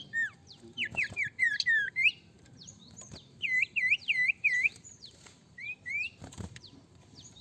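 Common iora (sirtu) singing in clear whistled notes: a quick run of sweeping notes, then four looping notes in a row, two short rising notes, and a lower call near the end.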